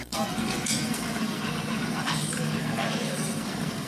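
A small dog panting faintly with its tongue out, in a few short breathy bursts over a low steady hum.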